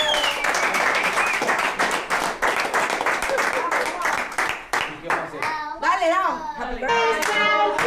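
A group of people clapping their hands together in a steady beat, with voices calling out over it; the clapping thins out near the end.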